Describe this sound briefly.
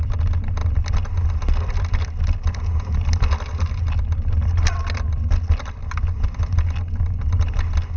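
Mountain bike riding fast down a dirt forest singletrack, heard through the ride camera's microphone: a steady heavy low rumble of wind and vibration, with frequent clicks and rattles from the bike over the rough trail.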